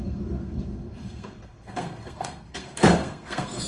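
A steady mechanical hum that dies away in the first second or so, then a run of sharp knocks and clatters, the loudest about three seconds in.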